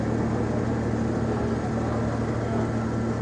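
Ferry's diesel engines running steadily: a constant low hum over a broad rumble.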